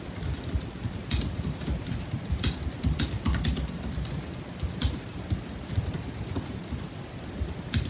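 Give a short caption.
Steady, rapid typing on a 2007 Apple aluminum wired keyboard with numeric keypad (A1243), its low-profile scissor-switch keys giving a continuous run of quick key taps.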